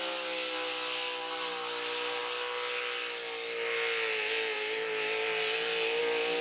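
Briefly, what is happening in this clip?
Chevrolet square-body pulling truck's engine running at high, steady revs under load as it drags the sled.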